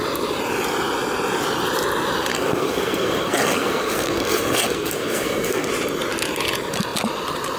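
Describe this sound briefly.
Backpack zip being undone and the pack rummaged through, with a few sharp clicks and knocks of gear being handled, over the steady hiss of a canister gas stove heating water.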